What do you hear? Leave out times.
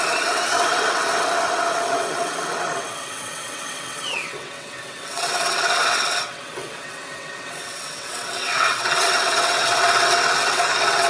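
CNC lathe turning a metal cannon body, the spindle running with a steady whine while the tool cuts and the air-blast coolant hisses.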